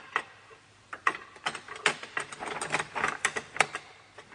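Metal hand tools being handled, most likely Allen keys from a new Snap-on set being worked in and out of their holder: irregular sharp metal clicks and rattles.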